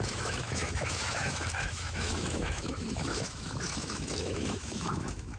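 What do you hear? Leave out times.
American Pit Bull Terrier and French Bulldog puppies play-fighting, making many short, irregular dog sounds throughout.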